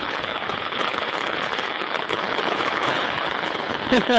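Rain falling steadily, a dense crackle of many small drops. A voice breaks in briefly near the end.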